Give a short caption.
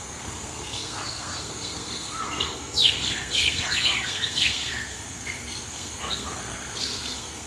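Birds chirping in short repeated bursts over a steady high hiss of outdoor background noise.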